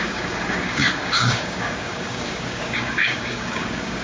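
Morkie and Schnauzer play-wrestling, with three short, sharp vocal sounds from the dogs: about a second in, again half a second later, and near three seconds.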